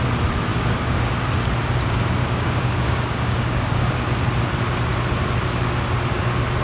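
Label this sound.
motor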